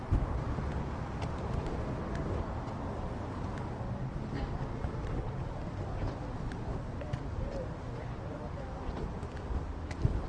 Wick Lane, London Borough of Tower Hamlets, UK - walk along canel, under bridge, Wick Lane
Greater London, UK, 14 March 2012